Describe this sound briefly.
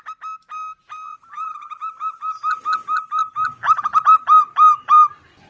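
Female zebra dove cooing: phrase after phrase of quick, rolling staccato notes.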